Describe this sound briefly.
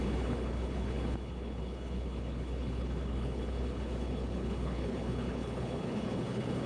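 Steady cabin drone of an ATR 72-200 in flight, its Pratt & Whitney PW124B turboprop engines and propellers running with a deep low hum under a hiss of airflow.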